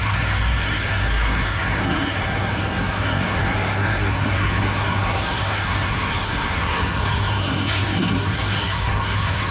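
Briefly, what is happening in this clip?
Steady electric buzz of a small motor running without a break.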